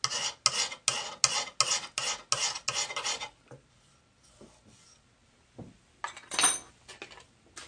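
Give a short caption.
An old drawknife's steel and wrought-iron blade being rubbed down by hand with an abrasive to clean off rust.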